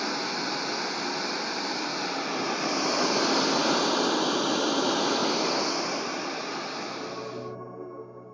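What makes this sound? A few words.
speaker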